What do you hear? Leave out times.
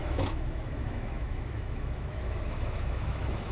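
Motor yacht's engines running underway, a steady low drone.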